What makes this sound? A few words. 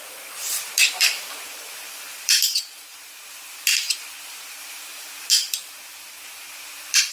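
spoon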